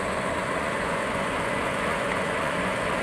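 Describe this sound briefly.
DE10 diesel-hydraulic locomotive's V12 diesel engine running steadily.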